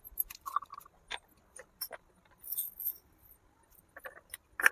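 Glass bangles clinking and small clay pots tapping as hands handle miniature clay pots, in scattered light clicks. A brief hiss about halfway through as grains are poured into a pot.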